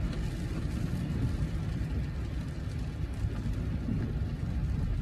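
Steady low road and engine rumble inside a moving car's cabin, with a short knock near the end.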